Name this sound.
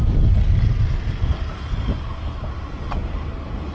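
wind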